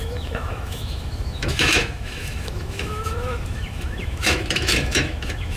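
Aluminium trim pieces knocking against each other and the work surface as they are handled: one sharp clank about one and a half seconds in, then a quick group of three near the middle.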